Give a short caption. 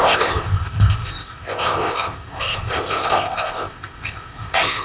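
A spoon stirring and scraping around a kadhai of cooked greens, with repeated clinks and scrapes against the pan as a besan-and-milk mixture is stirred in a little at a time.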